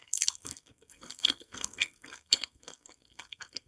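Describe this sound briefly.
Close-miked crunching and chewing of a seasoned fried cheese ball dipped in creamy white sauce.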